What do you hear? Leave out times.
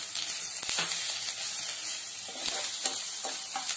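Ginger-garlic paste sizzling in hot oil in a non-stick kadai during the tempering, with a steel spoon stirring it and scattered clicks throughout.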